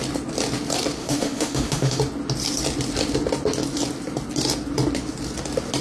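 Wire whisk stirring flour into wet cake batter in a stainless steel bowl, its wires ticking and clicking quickly and irregularly against the metal.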